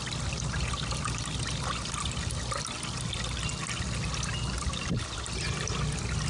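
Water trickling steadily, with faint crackles over a low rumble, and a single soft thump about four and a half seconds in.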